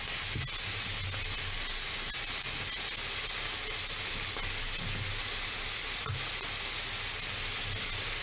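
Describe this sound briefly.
Chicken drumsticks sizzling steadily on a hot ridged grill pan as sauce is brushed onto them, with a few light knocks.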